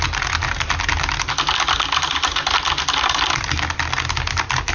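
Fast two-handed typing on a Logitech G913 low-profile mechanical keyboard with tactile switches: a quick, steady clatter of keystrokes.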